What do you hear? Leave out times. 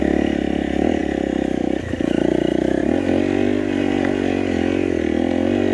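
Enduro motorcycle engine on a rough trail, revving up and down repeatedly with the throttle, with occasional knocks and clatter from the bike over the ground.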